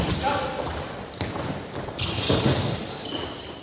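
Basketball players' sneakers squeaking on a hardwood gym floor in short, high-pitched chirps, with the ball bouncing, during a live drill possession.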